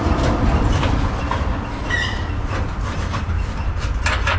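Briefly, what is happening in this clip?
Scattered metallic clicks and knocks of an ignition coil and its mounting bolt being handled as the bolt is started by hand into a freshly drilled hole.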